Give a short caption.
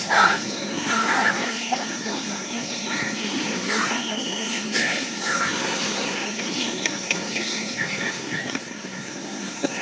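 Several birds chirping and calling in short, repeated phrases over a steady high-pitched hiss.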